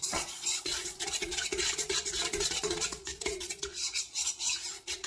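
A metal spoon stirring yeast into warm water in a stainless steel bowl, with quick, repeated scraping and clinking against the bowl.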